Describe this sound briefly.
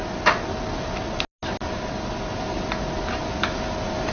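Wooden spoon knocking against a glass mixing bowl while thick chili seasoning paste is stirred: a few separate clicks.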